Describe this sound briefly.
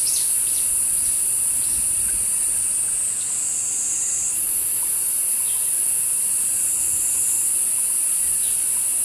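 Cicadas singing.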